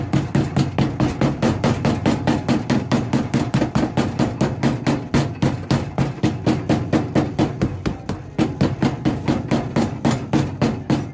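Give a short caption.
Cobbler's hammer rapidly tapping a new leather sole, dampened after gluing, onto a shoe.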